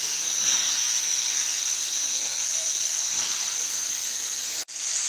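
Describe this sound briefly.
A steady high-pitched hiss, with a few faint clicks of hand-tool work on the machine's mould.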